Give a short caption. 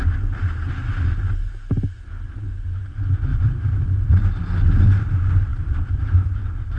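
Strong typhoon wind buffeting the camera's microphone.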